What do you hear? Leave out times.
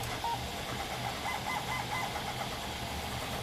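Stepper motors of a small Hypercube-style CoreXY 3D printer chirping and whining in short notes that jump in pitch as the print head darts about at very high speed (feed rate 250% of 300 mm/s), over a steady low hum.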